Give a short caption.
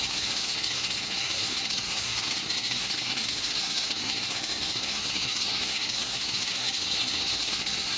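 F4U-1D Corsair's Pratt & Whitney R-2800 radial engine idling steadily, turning its propeller on the ramp.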